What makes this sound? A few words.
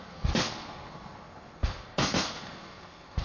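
fireworks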